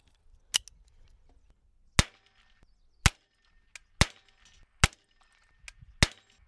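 Semi-automatic .22 LR AR-platform pistol firing single shots: about seven sharp cracks, unevenly spaced roughly a second apart, with a few fainter pops between them.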